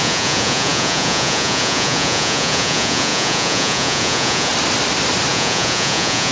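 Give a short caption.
Steady rush of falling water from a waterfall: an even hiss with no breaks or changes.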